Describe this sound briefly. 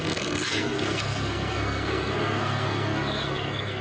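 Knife cutting through taro leaf stalks.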